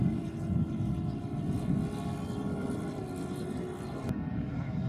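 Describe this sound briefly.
Formula 2 race powerboats' outboard engines running at high revs as the boats race past and round the turn buoys, several engines at once with their pitches wavering up and down.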